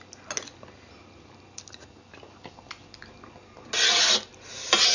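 A man chewing a mouthful of rice and dal, with small clicks of a metal spoon against a brass plate. Near the end come two loud airy sounds about a second apart.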